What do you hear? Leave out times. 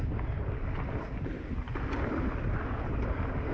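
Wind buffeting the microphone of a camera on a mountain bike riding fast down a dirt trail, over a steady low rumble of the tyres on the dirt. The noise drops briefly a couple of times.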